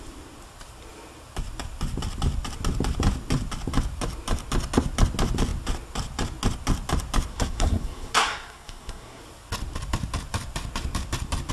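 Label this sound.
paintbrush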